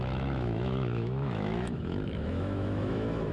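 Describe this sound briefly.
Can-Am ATV engine running hard and revving up and down through the throttle as it is ridden over a rough dirt track, with wind rushing over the onboard microphone.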